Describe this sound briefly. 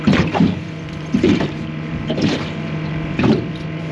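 Choppy lake water slapping irregularly against an aluminum jon boat's hull, with a steady low hum underneath.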